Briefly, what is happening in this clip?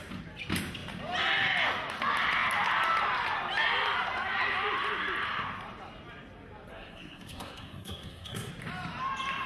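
Sabre fencing in a large hall: fencers' shoes stamping and thudding on the piste amid voices.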